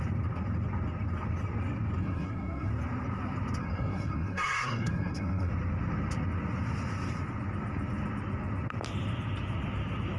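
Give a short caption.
Bus engine running steadily with road rumble, heard from inside the cabin.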